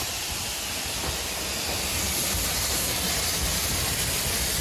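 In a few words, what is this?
steam train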